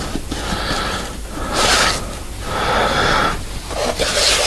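Hands rubbing and smoothing a fabric covering over a model plane's frame, a few soft swishes.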